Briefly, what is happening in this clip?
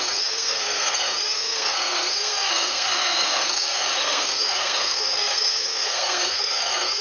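Rapid hand-rubbing strokes of an abrasive pad on a rusty steel scissor blade.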